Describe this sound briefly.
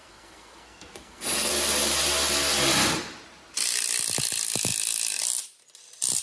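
Cordless power tools running in bursts.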